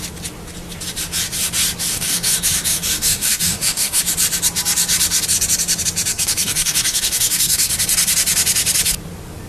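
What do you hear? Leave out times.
Sandpaper rubbed quickly back and forth over a small primed plastic model part: a few light strokes.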